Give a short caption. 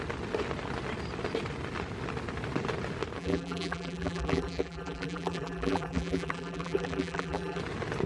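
Heavy rain falling on a tent, a steady hiss broken by many scattered sharp taps.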